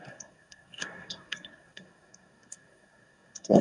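Scattered light clicks, irregular and mostly in the first two seconds, with a voice starting just before the end.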